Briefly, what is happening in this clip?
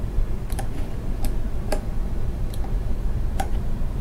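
Computer mouse clicking: a faint scatter of single clicks at irregular intervals over a low room hum.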